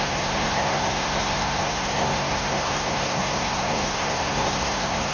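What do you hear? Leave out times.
Steam locomotive 3801 venting steam from the top of its boiler: a loud, steady hiss.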